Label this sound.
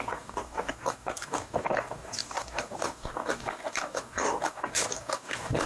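eating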